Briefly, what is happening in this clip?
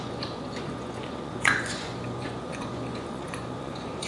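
Close-miked mouth sounds of a person chewing food, with soft wet clicks.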